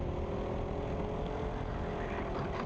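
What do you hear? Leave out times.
Racing kart engine heard on board at speed, its pitch climbing steadily on the straights and dropping sharply as the throttle is lifted for the corners, several times. A steady low rumble of wind and chassis vibration runs under it.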